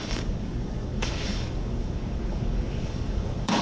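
Three sharp hits over a low steady rumble: one at the start, a longer, hissier one about a second in, and the loudest and sharpest just before the end.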